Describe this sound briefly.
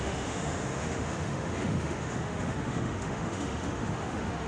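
Busy city street traffic: a dense, steady wash of engine and tyre noise.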